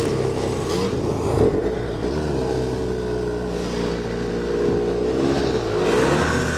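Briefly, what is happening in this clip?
Snowmobile engines running, their pitch rising and falling with the throttle as the sleds move along the trail.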